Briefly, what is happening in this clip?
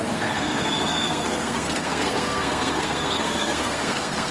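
Combine harvester running steadily while cutting ripe paddy rice, its engine and machinery making a loud, continuous noise.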